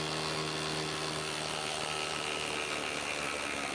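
Milwaukee M18 impact driver, fitted with a half-inch anvil, hammering steadily in reverse as it backs a long lag screw out of a wooden log.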